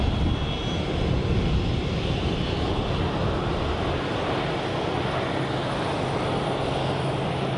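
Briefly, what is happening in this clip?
Boeing RC-135W Rivet Joint's four CFM F108 turbofan engines running at low taxi power: a steady low rumble with a faint high whine.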